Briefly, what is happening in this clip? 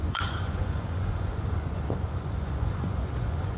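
Baseball bat striking a pitched ball.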